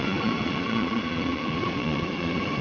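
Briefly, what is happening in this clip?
Electric push-pull train of double-deck coaches pulling out of an underground station and rolling past, growing steadily louder.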